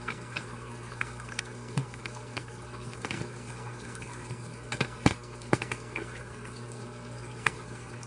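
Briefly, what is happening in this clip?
Aquarium sponge filter bubbling: air bubbles break the water surface in short, irregular pops and drips over a steady low hum.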